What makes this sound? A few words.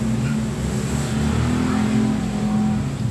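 machine hum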